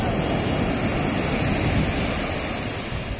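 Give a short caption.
Bay of Bengal surf breaking and washing up the sand.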